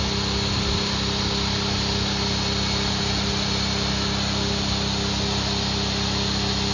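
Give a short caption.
Electric inflation pump with its booster pump on, running steadily with a motor hum and rushing air as it fills an inflatable lounger toward its set pressure.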